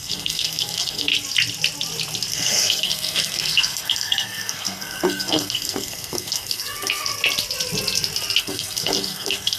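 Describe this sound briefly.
Water splashing and sloshing in a plastic tub as hands scrub a small puppy in soapy water, with many small irregular splashes.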